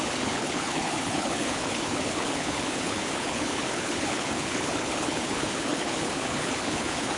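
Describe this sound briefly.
Flowing stream water, a steady rush.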